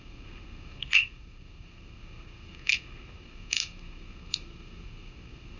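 Roasted chestnut shells cracking under the fingers as they are peeled: four short, crisp snaps, the loudest about a second in and the others in quick succession around the middle.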